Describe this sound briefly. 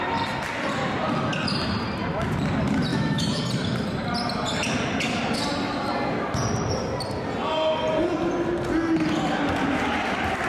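Basketball game sound in a large gym: a basketball bouncing on the hardwood court amid echoing voices of players and crowd.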